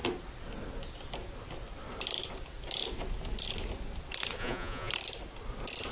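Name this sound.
ratchet wrench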